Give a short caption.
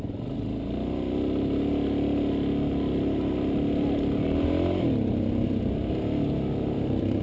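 Off-road vehicle's engine running while being ridden on a trail, its pitch rising and falling as the revs change.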